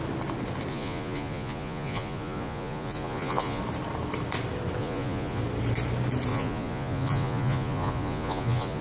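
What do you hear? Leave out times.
Two budgies biting and chewing at a strip of balsa wood: faint, irregular crisp clicks and snips from their beaks on the wood.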